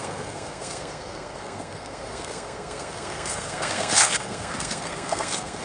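River water running steadily, with a hooked fish splashing at the surface close to the bank: one loud splash about four seconds in, then smaller splashes near the end.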